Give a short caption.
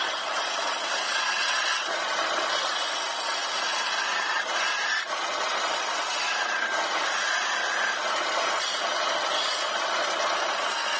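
Hand-held turning chisel cutting into a wooden spindle spinning on a lathe: a steady, rough scraping hiss of shavings coming off, dipping only briefly a couple of times.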